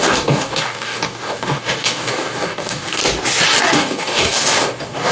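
Cardboard toy box being opened by hand: flaps pulled open and a cardboard insert slid out, with irregular scraping and rustling of cardboard and the loudest scrapes about two and four seconds in.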